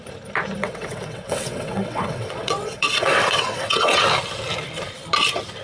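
Metal spatula scraping and clinking against the inside of an aluminium pressure cooker, stirring sugar into mashed carrot. It starts about two and a half seconds in, after a couple of faint clicks.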